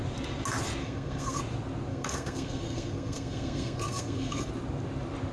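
A metal ladle stirring and scraping through thick egg curry in a metal kadai, with several sharp clinks of the ladle against the pan, the loudest about two seconds in. A steady low hum runs underneath.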